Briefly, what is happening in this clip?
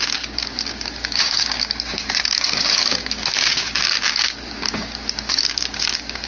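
Clear plastic bags around model-kit parts runners crinkling as they are handled and shuffled.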